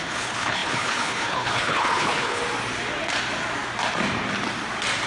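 Ice hockey play in an arena: a steady wash of skating and arena noise under spectators' voices, with three sharp knocks from sticks and the puck in the second half.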